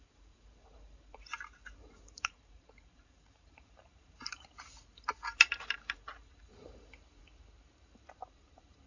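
Handling noise from the opened ProCo Rat distortion pedal being turned in the hands: scattered light clicks and rustles, with a short run of quick clicks and small knocks about four and a half to six seconds in.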